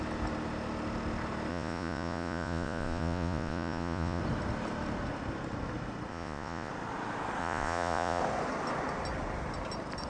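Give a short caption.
A 150cc GY6 four-stroke single-cylinder scooter engine running steadily under way, mixed with road and wind noise.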